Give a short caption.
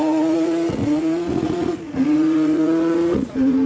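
Rivet Nissan off-road rally buggy's engine under hard acceleration.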